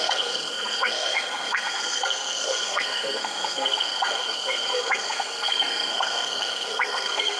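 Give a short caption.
Frog chorus from a marsh.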